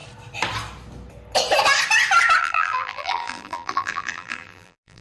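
A young child laughing hard: a long, high run of laughter falling in pitch, breaking into shorter bursts as it fades. A sharp knock comes just at the start.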